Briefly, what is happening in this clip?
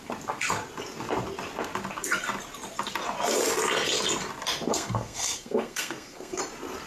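Close-up eating sounds of a purple frozen slush: a metal spoon scraping and clinking against a tall glass, with wet slurping and squelching as the icy jelly is sucked off the spoon, in irregular bursts.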